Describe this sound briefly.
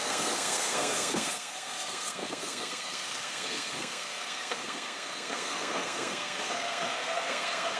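A steam train passing close by. The LNER B1 4-6-0 locomotive No. 1264 goes past with a hiss of steam.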